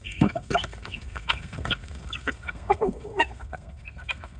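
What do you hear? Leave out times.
Chickens clucking in short, scattered calls as they peck at food, with one louder call late on.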